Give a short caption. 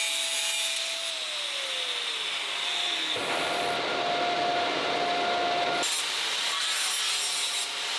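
Handheld angle grinder cutting and sanding aluminum trim and diamond plate, in several passes.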